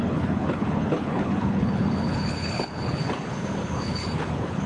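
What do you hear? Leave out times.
Train running at speed, heard from on board: a steady rumble of wheels on rail.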